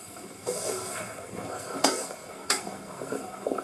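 A metal spoon clinks sharply against a steel pot twice, about two seconds in and again just after, over the faint sound of sugar syrup boiling.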